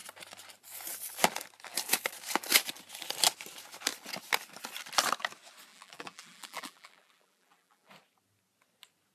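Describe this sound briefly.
Packaging of a Pokémon trading card theme deck being torn open and crinkled: a long run of dense tearing and crackling.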